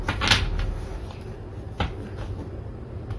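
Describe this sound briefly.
A deck of tarot cards being shuffled by hand.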